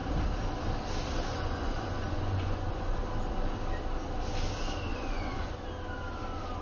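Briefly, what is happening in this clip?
Sanyo Electric Railway 3050-series electric train pulling away from a station and running along the line, heard from inside at the front. A steady low rumble with faint motor tones runs throughout, with three short hisses.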